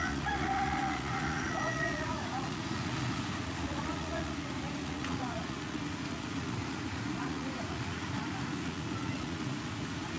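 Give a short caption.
Steady low background noise with a distant animal call.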